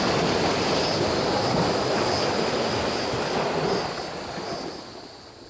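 Steady rushing ambient noise with a faint hiss that pulses regularly, fading out over the last two seconds.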